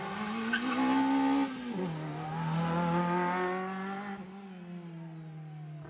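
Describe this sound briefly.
Suzuki Swift GTI race car's twin-cam four-cylinder engine revved hard under full throttle, its pitch rising and falling several times as the driver accelerates and lifts.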